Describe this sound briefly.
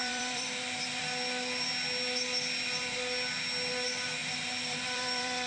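CNC router spindle running at a steady whine as its bit routs wood, with a rushing cutting noise and a slight regular pulsing in the tone.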